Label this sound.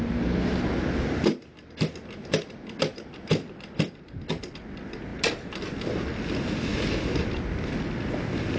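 knocks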